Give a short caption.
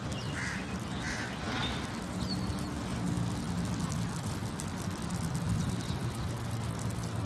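Crows cawing in two short series of repeated calls.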